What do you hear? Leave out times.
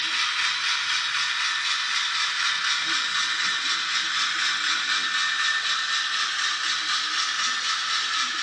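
Class 08 diesel shunter running, a steady mechanical noise with a fast, even clatter.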